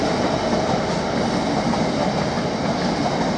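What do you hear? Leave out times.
GB Railfreight Class 66 diesel locomotive 66720.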